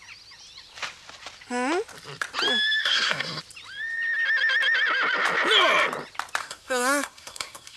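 Horse neighing: a short high call about two and a half seconds in, then a long, wavering whinny from about four seconds in, the loudest sound here.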